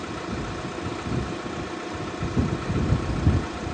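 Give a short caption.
Mercedes E 220d 4Matic's 2.0-litre four-cylinder turbodiesel idling, a steady low hum.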